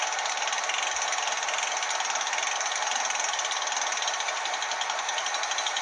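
The ESU LokSound 5 decoder in an H0 model of the ÖBB 2050 plays the recorded idle of the locomotive's two-stroke diesel engine. It comes through the model's small speaker, thin and without bass, as a steady sound with a fast, even knock.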